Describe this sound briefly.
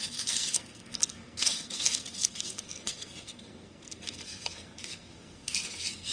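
A craft knife scoring and cutting round holes in a white disposable lunch box lid: irregular runs of short, scratchy strokes, with brief pauses between cuts.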